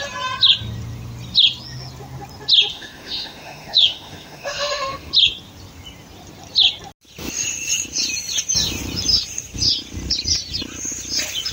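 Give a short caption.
Small birds chirping.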